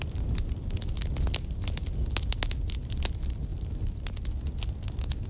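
Wood fire burning in a fireplace: the logs crackle with many irregular sharp pops over a low steady rumble.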